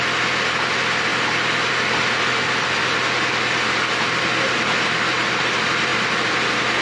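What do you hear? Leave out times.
Passenger launch boat's engine running steadily underway, a low hum under a hiss of water and wind.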